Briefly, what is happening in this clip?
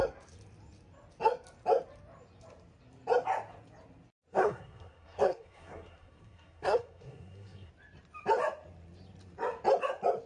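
Dogs barking over and over.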